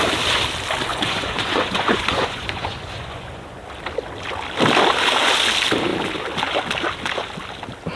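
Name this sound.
ray splash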